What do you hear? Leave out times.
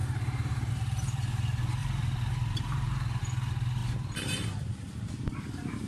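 Motorcycle engine of a sidecar tricycle running steadily close by.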